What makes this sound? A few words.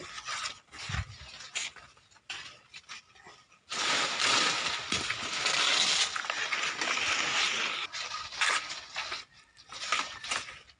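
dry leaves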